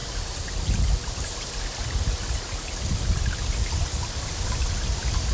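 Water trickling and running steadily, over a low, uneven rumble.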